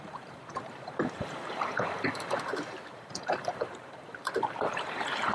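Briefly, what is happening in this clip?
Small waves lapping and slapping against a boat's hull, faint, with short irregular splashes and ticks.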